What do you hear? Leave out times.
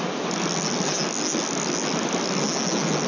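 River current rushing steadily.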